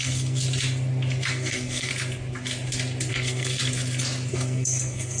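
A Jumbo seasoning cube being crumbled between the fingers: faint, irregular crinkling and crackling clicks. A steady low hum runs underneath.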